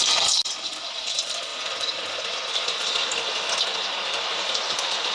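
Masala-coated cauliflower pieces sizzling as they deep-fry in hot oil: a soft steady hiss with small crackles. It is louder for a moment at the start and then drops to a quieter sizzle.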